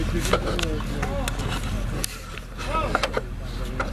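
Scattered light clicks and knocks from handling, with faint mumbled speech fragments, over a steady low hum.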